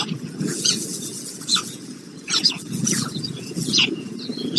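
Short, high bird chirps, repeating roughly once a second, over a steady low rumble.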